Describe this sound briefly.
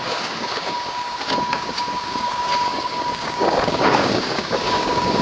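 Wind buffeting the microphone and water rushing and spraying off the hull of a foiling A-Class catamaran, with several louder surges of spray.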